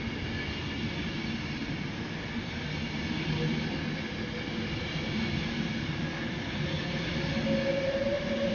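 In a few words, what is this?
electric train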